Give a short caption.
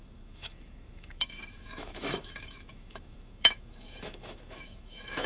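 Tableware being handled on a table: a few light clinks.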